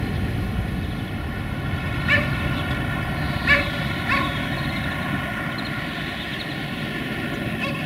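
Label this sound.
animal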